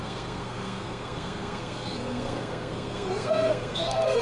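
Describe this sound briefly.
Pit bull whining.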